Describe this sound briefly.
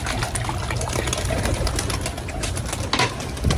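Water poured from a plastic bottle into a metal bowl.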